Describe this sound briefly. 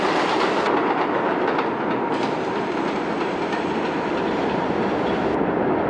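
R62A subway train running express through an elevated station without stopping.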